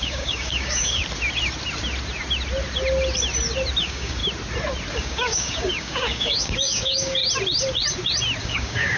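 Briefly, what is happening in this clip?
Teetar (francolins) with young calling faintly while they forage: scattered short high chirps throughout and a few soft low clucks.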